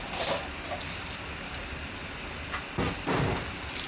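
Trading-card packs being pulled from their box and handled, with two sharp knocks about three seconds in, a third of a second apart, as a pack is set down on the table.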